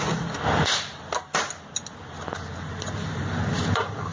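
About four sharp metallic clicks and knocks from parts being handled at a car engine's timing belt, the loudest about a second in and near the end.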